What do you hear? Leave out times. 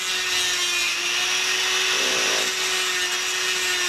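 Dremel rotary tool running steadily at high speed with a cut-off wheel, cutting shallow slits into a nylon tube push rod.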